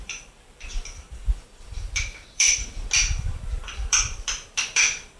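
Metal teaspoon clinking and scraping against a small glass bowl while stirring a flour-and-water paste for a sourdough starter: irregular sharp clicks, about two a second.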